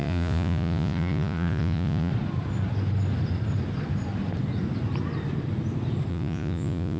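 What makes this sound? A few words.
animal call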